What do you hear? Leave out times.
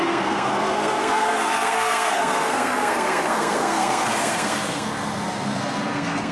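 A field of Pro Stock race cars' V8 engines running hard around the oval.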